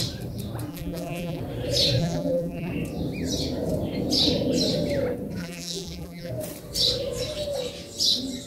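Chukar partridge chicks peeping: short, high calls repeated every half second or so. A lower wavering call repeats underneath.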